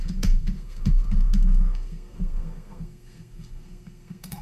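Stylus tapping and scratching on a pen tablet as a number is handwritten: a quick, uneven run of light clicks with dull low thumps, heaviest in the first two seconds, over a faint steady hum.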